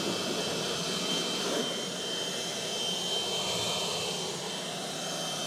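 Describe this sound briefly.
Handheld electric car-drying blower running steadily, blasting air onto a wet car's bonnet to blow the water off. A rush of air with a thin, steady high whine over it.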